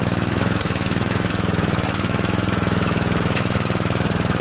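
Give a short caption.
Ride-on lawnmower engine running steadily.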